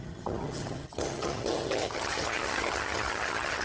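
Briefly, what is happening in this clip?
Audience applauding.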